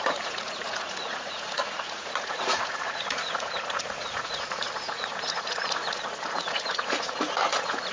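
Metal ladle stirring soup in an aluminium pot, clinking against the pot several times, with a cluster of clinks near the end. Birds chirp throughout.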